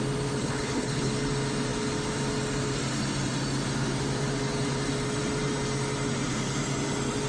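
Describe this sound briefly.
Steady in-flight noise heard inside the cockpit of the camera aircraft: a constant engine drone and airflow, with a fainter hum that wavers a little in pitch.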